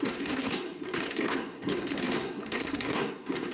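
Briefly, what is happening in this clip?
Victor series 2 printing adding machine being cycled by its hand lever several times in quick succession. Each pull and return gives a burst of ratcheting, clattering mechanism noise. The repeat button is locked down, so the same number is added and printed on every pull, multiplying it by repeated addition.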